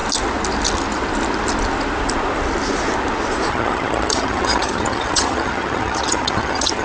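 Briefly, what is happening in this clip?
Close-up hand-eating sounds of rice and egg curry: chewing and many small wet clicks, with fingers squishing and mixing the rice, over a steady background hiss.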